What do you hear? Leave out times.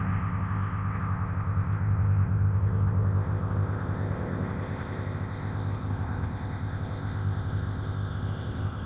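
John Deere 7930's six-cylinder diesel engine running hard under load as the tractor pulls a heavy weight-transfer sledge. The deep, steady engine note carries a higher whine that slowly falls in pitch as the engine is dragged down by the sledge.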